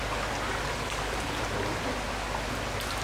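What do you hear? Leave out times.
Steady rush of flowing stream water, the water that drives the waterwheel turning the chicken skewer.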